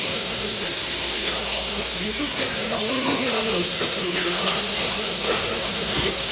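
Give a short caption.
Meat sizzling on a restaurant flat-top griddle, a steady hiss.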